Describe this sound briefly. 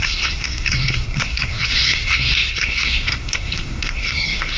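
A coati lapping water from a shallow plastic basin: fast, irregular little wet clicks, over a faint high-pitched background chorus.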